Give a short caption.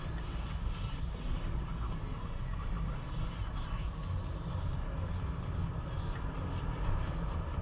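Steady low rumble of a car's engine and tyres on a wet road, heard from inside the cabin while driving in traffic.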